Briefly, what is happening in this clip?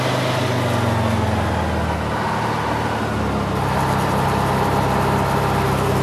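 Detroit Diesel engine driving a Frick circular sawmill being throttled down.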